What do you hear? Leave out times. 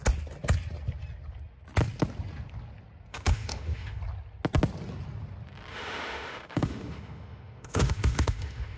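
Professional fireworks display shells firing from mortar tubes.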